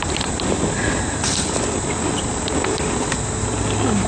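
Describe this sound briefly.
Steady high chirring of insects, with a few light clicks from handling the airsoft gun.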